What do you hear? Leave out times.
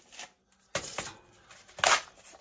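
Rummaging and handling of small objects: soft clicks and rustles.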